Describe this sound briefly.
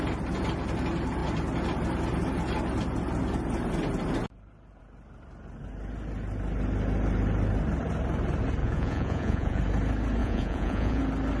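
Mobile boat crane's engine running steadily with a deep low rumble.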